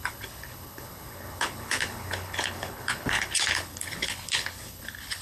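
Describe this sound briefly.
Cosmetic packaging and products being handled by hand: irregular clicks, taps and rustles.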